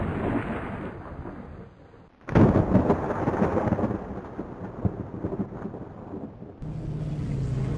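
Two thunderclaps, each a sudden loud crash that rumbles away over a few seconds, the second about two seconds in. Near the end a low steady hum comes in.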